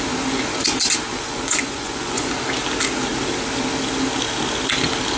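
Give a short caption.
Close-up eating sounds of a person chewing ramen noodles: scattered short, sharp mouth and fork clicks, about seven in all.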